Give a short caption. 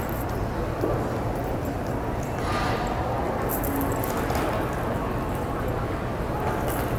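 Steady background noise of an airport terminal: an even hum and hiss with no distinct events.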